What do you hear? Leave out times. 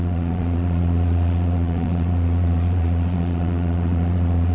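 Sportfishing boat's engines running steadily at speed, a low drone with the rush of the wake and wind over the microphone.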